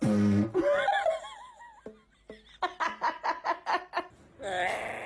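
Laughter: a quick run of about eight 'ha' pulses in the middle, after a loud short cry at the start. Near the end a new, wavering call begins.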